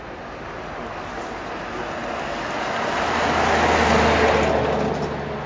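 A motor vehicle passing by: a low engine hum and rushing noise swell to their loudest about three and a half seconds in, then fade away.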